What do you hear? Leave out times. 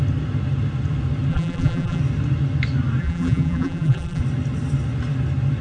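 A steady low hum or rumble, with faint scattered sounds above it.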